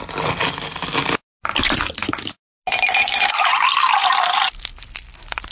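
A quick series of drink-making sounds in a glass: a stainless-steel muddler crushing pomegranate seeds, ice cubes clinking into the glass, then liquid pouring in and whipped cream being piped from a bag. Each sound is short and breaks off sharply.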